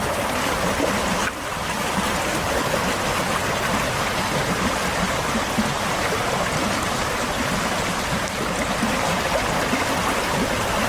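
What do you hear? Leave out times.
Shallow rocky creek flowing steadily over and between stones in a small riffle.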